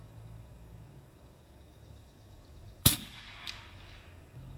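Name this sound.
air rifle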